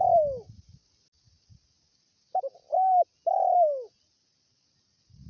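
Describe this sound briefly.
Spotted dove cooing.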